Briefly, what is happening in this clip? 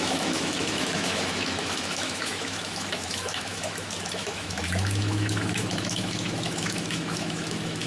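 Rain falling, with many separate raindrops hitting the ground.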